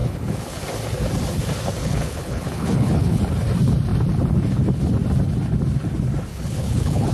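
Wind buffeting the microphone as a snowboard runs down a groomed slope, with the board scraping over the packed snow. It gets louder about two and a half seconds in.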